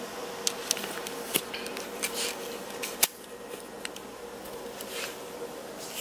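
Scattered light clicks and knocks of things being handled at a stovetop, over a steady low hum. The sharpest click comes about three seconds in and a noisier rattle near the end.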